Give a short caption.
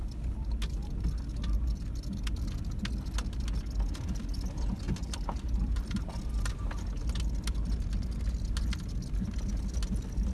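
Toyota 4Runner driving on an icy dirt road, heard from inside the cab: a steady low road rumble with many small clicks and rattles on top.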